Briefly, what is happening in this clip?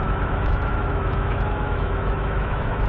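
1997 Massey Ferguson 6170's 6.0-litre six-cylinder diesel engine running steadily under load, pulling a two-furrow reversible plough through stubble.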